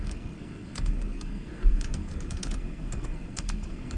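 Typing on a computer keyboard: irregular runs of keystroke clicks with short pauses between them, the fastest run filling the second half.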